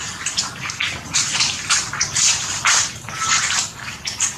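Dry leaf litter rustling and crackling underfoot in irregular bursts, the loudest about three seconds in.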